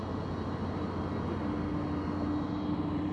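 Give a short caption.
Radio-controlled Huina 1552 toy wheel loader driving and pushing dirt: its small electric drive motors and gearbox whine steadily.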